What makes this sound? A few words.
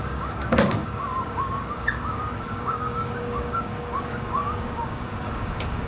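whistling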